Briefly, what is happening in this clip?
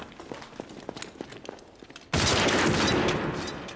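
Gunfire from a war-film soundtrack: scattered sharp cracks.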